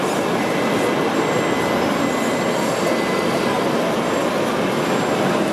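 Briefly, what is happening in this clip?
Steady rumbling din of a busy indoor RC model show hall.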